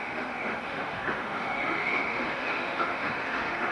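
Gresley LNER A3 Pacific 60103 Flying Scotsman, a three-cylinder steam locomotive, running toward the listener with its train. It makes a steady, noisy sound of working steam with a few faint knocks.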